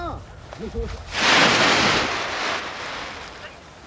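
Paraglider canopy's nylon fabric rustling in a loud whoosh as the wing is pulled up off the grass and fills with air, starting about one and a half seconds in and fading over the next second or two.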